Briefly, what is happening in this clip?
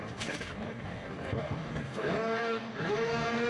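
A few light clicks and knocks.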